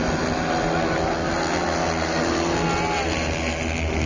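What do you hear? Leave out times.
Speedway motorcycles racing around the dirt track, their single-cylinder engines rising and falling in pitch in waves as the riders go through the bends and down the straights.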